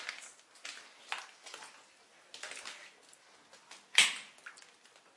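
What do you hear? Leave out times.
Footsteps crunching and clicking over debris on a floor.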